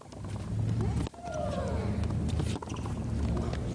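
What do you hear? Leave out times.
Tennis baseline rally.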